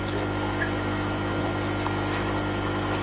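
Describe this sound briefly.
Steady low hum with a faint wash of water from a large home aquarium's running pump and filter.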